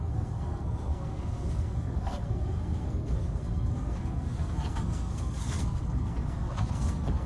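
Steady low rumble inside a passenger vehicle's cabin while it travels, with a few faint knocks.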